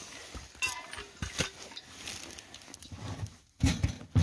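A compressed sawdust briquette being shifted by hand inside a metal wood stove's firebox, scraping and clicking over the ash, with two louder knocks near the end.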